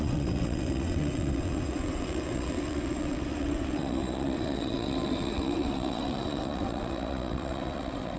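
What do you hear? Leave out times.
Alstom Citadis tram passing close by and pulling away: a rumble of steel wheels on rail under steady high-pitched whines from its electric traction equipment.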